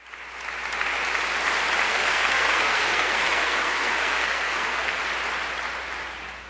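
Audience applause, swelling in over the first second and dying away near the end.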